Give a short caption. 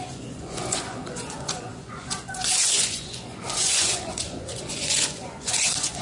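Blue plastic strips crinkling and rustling as they are twisted into a cord, rolled by hand against bare skin. The rustles come in irregular bursts.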